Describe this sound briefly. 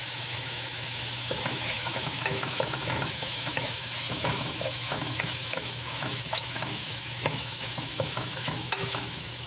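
Chicken, onions and spice frying in a metal pot with a steady sizzle, stirred with a wooden spatula that scrapes and knocks against the pot.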